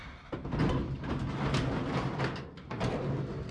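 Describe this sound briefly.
Scrap item being shoved up a loading ramp.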